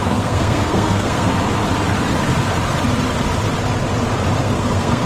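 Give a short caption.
Steady rushing of a rocky stream and small waterfall, loud and even, changing abruptly a few times.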